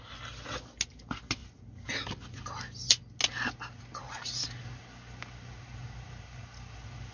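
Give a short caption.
Clicks and light knocks as a clear acrylic ruler and scissors are handled on a cutting mat, with fabric rustling and a faint whispered mutter.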